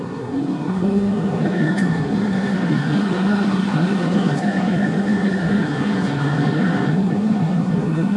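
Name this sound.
bus engine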